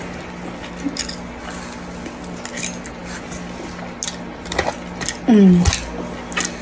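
Eating sounds: light clicks and scrapes of a metal fork in a foil takeout tray and soft chewing, with a short falling vocal hum just past halfway. A faint steady hum runs underneath.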